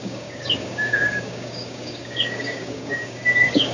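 Birds calling faintly: scattered short high chirps and a few thin, steady whistled notes.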